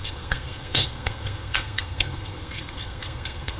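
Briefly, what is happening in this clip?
Hands patting and pressing soft cookie dough between the palms.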